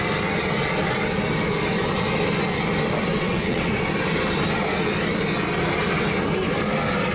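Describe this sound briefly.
Handheld gas blowtorch blowing a steady, loud rush of flame down onto meat on a wire grill.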